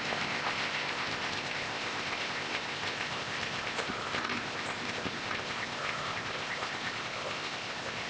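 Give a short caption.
Pond fountain's spray falling back onto the water: a steady splashing patter.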